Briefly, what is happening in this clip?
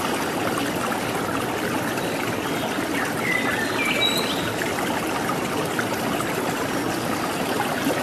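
Steady trickling stream of running water, with a few short high chirps now and then.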